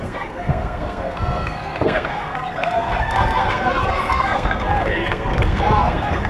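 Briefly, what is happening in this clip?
Voices of players and spectators calling out at a softball game, indistinct and with some long held calls, over an uneven low rumble of wind on the microphone.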